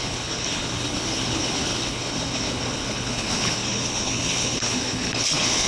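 Steady faint outdoor hiss, then near the end a sharp click, a second click and a brief swish as the fishing rod and reel are handled.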